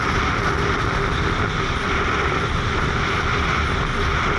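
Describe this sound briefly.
Wind rushing over a helmet-mounted camera on a Yamaha MT-09 motorcycle at road speed, with the bike's three-cylinder engine running steadily underneath.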